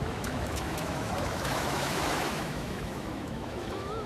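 Seawater washing over a low steady rumble, swelling to a louder rush about two seconds in.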